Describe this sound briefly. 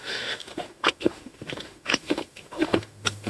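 Close-miked chewing and crunching of a mouthful of rice with crisp fried anchovies, dense irregular crackles and wet mouth clicks.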